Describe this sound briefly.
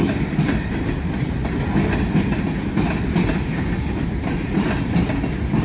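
Covered hopper freight cars rolling past close by: a steady rumble of steel wheels on rail, with short irregular knocks as the wheels cross the rail joints.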